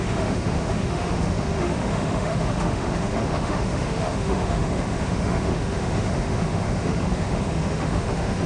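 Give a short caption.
Semi-truck's diesel engine running steadily, heard from inside the cab while the truck moves, a low, even drone with no change in pitch.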